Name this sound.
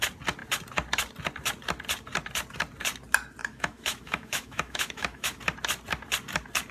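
mandolin slicer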